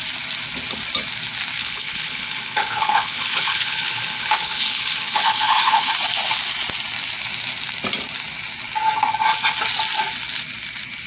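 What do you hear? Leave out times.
Oil sizzling as oatmeal-banana fritters fry in a pan, with a metal spatula clinking now and then as the fritters are lifted out.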